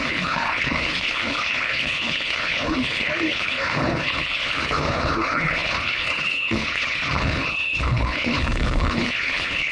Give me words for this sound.
Sound effects > Other mechanisms, engines, machines
Static sound
Made back in June 2024. I apologise for not being active since 6+ months.